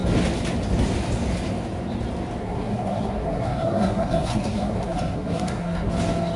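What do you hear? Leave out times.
A bus engine and drivetrain heard from inside the cabin: a steady low rumble with a whine that rises and falls several times as the bus speeds up and slows.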